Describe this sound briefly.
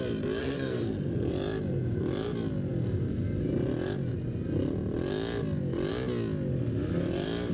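Motorcycle engines riding slowly in a group, their revs rising and falling over and over as the throttle is opened and closed, with frequent short rushing sounds over the top.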